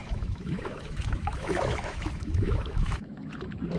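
Kayak paddle strokes splashing in river water, irregular, over a low rumble that stops about three seconds in.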